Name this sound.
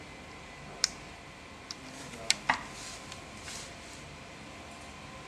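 multimeter probes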